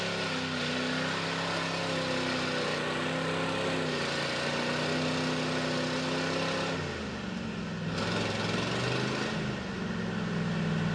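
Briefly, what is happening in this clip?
Lifted Ford mud truck's V8 with open headers revving hard in a mud bog run, the engine pitch repeatedly climbing and falling.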